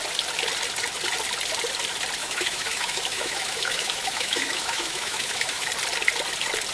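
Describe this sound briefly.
Small forest creek trickling and splashing over a little cascade, a steady babble of running water.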